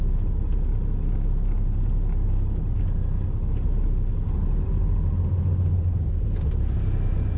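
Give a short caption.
Cummins diesel engine of a Kenworth truck idling steadily, heard from inside the cab.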